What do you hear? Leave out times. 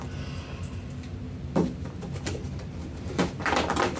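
Scissors snipping through a toy box's cardboard and plastic packaging.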